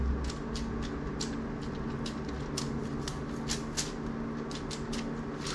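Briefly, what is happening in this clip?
A feather wand cat toy being flicked and waved for a cat to chase, with many irregular light clicks and rustles over a steady room hum.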